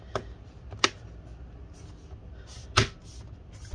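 Snap-fit plastic clips of an HP 14-dq1033cl laptop's bottom cover clicking into place as palms press the cover down: a few sharp clicks, the loudest about a second in and about three seconds in, with smaller ones after.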